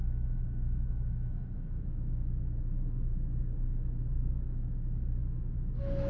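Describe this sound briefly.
Steady low rumble and hum inside a 500 series Shinkansen bullet train carriage.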